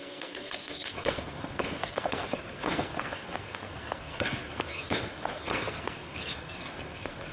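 Basketball bouncing on an outdoor asphalt court during one-on-one play: scattered sharp bounces, with a quick run of dribbles about half a second in, and a few footsteps. Faint bird chirps sound now and then.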